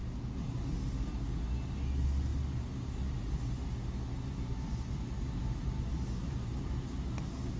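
Steady low background rumble, with a few faint clicks near the end as small plastic phone parts are handled.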